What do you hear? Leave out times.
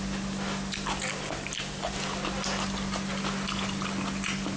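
Close-miked chewing and crunching of raw cucumber slices, with many sharp, irregular mouth clicks and crunches. A steady low hum runs underneath.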